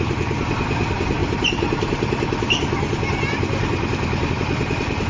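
A small engine runs steadily with a fast putter. Over it come short high squeaks, which fit the swinging boat ride's frame: one about one and a half seconds in, another a second later, and another near the end.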